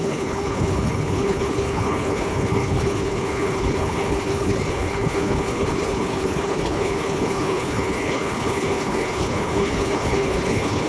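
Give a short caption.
Steady rush of the sea surf against a concrete tetrapod breakwater.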